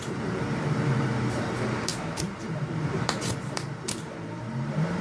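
Red Ant IGBT welding inverter running with no load, a steady whir with a thin constant tone and low hum, with a handful of sharp, irregular clicks.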